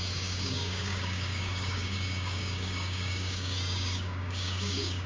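Small electric precision screwdriver running as it drives screws into a GEPRC Cinelog 35 drone frame: one run of about four seconds, then a short second burst near the end, over a steady low hum.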